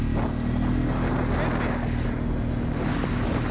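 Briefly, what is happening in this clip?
ATV (four-wheeler) engine running as it is ridden, its pitch shifting with the throttle.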